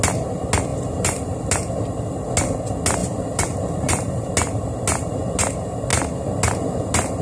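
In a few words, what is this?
hammer on anvil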